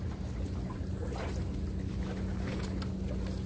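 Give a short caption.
Wind rumbling on the microphone by open water.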